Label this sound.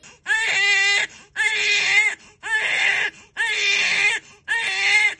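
baby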